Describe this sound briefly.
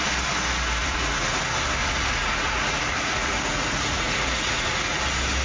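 Oxy-fuel cutting torch hissing steadily as it cuts through a steel plate.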